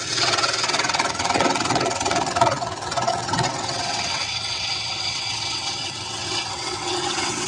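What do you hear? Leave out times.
A few scattered knocks and clunks of a wooden blank being handled and fitted on a wood lathe.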